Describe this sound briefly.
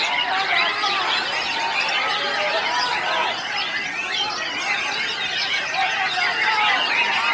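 Many caged white-rumped shamas singing at once: a dense, overlapping chorus of whistles, chirps and rising and falling phrases with no break.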